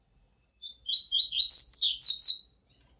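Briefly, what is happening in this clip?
Young double-collared seedeater (coleiro) chicks, about 12 days old, chirping.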